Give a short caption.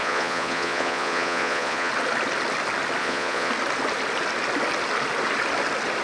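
Mountain river water running over rocks and spilling down a small cascade into a clear pool: a steady, even rush with no breaks.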